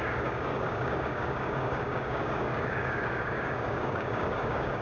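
Semi truck's diesel engine running steadily, a constant low hum with no change in pace.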